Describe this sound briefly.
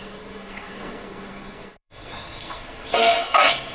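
Metal utensil scraping against a cast-iron dosa pan.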